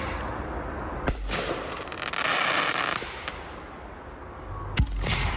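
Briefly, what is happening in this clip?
6-inch artillery firework shells going off.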